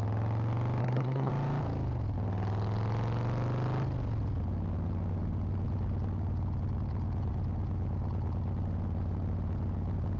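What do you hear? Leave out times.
Harley-Davidson 124-cubic-inch V-twin engine accelerating hard.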